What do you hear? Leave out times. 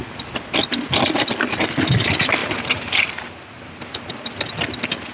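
Carrera Hellcat mountain bike rattling and clattering over a rough trail: many sharp clicks and jangles from the chain and frame with tyre noise, coming in louder waves where the ground gets rougher.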